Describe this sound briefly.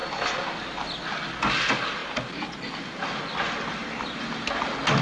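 Scattered light clicks and taps.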